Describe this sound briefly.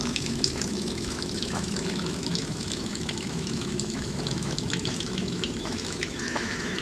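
Steady rush of running water.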